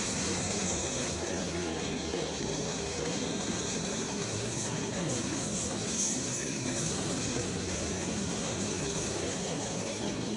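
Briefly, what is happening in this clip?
Freight train cars rolling past: the steady rumble and clatter of steel wheels on the rails as covered hoppers, gondolas and boxcars go by.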